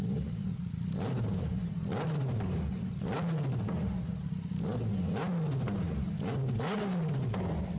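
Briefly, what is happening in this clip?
Yamaha MT-09's inline three-cylinder engine idling on a stand.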